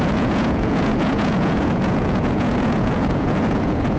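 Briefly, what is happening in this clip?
Motorcycle engine running on the move under heavy wind rush, its pitch slowly rising and falling.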